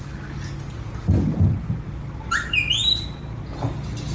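A young pet monkey gives a high squeal that rises in pitch and holds briefly, about halfway through. A couple of dull thumps come just before it, about a second in, and they are the loudest sound.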